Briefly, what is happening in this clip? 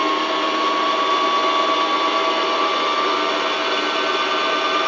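Brother ST371HD sewing machine's motor running at speed to wind a bobbin.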